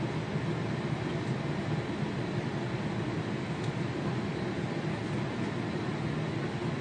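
Jet aircraft engine noise: a steady low rumble that neither rises nor falls.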